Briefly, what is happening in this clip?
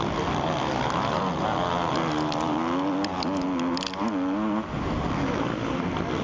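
Onboard sound of a KTM 350 SX-F four-stroke single-cylinder motocross bike racing, its engine revving up and dropping again and again through throttle and gear changes. Scattered sharp clicks ride over it.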